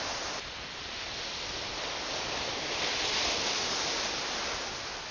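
Surf washing onto a beach, one wave swelling about two and a half seconds in and easing off near the end, with wind buffeting the microphone.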